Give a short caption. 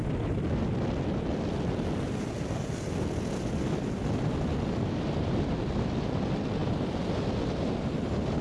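Wind buffeting the microphone, with the hiss of skis sliding over snow.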